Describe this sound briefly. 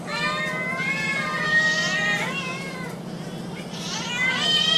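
Several hungry cats meowing for food, long wavering meows that overlap, in three bouts.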